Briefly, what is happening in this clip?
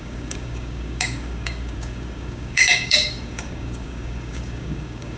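A spoon clinking against a glass baking dish as tomato sauce is spooned onto eggplant slices: scattered sharp clinks.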